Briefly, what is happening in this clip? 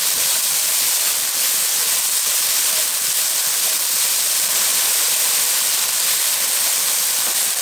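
Ground chicken sizzling in a hot nonstick wok as it is stirred with a silicone spatula, with a few light knocks along the way.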